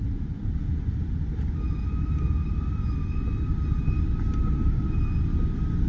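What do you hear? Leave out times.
A vehicle running close by: a low rumble.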